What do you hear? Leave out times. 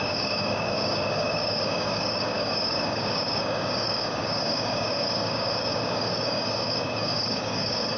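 Crickets chirping faintly.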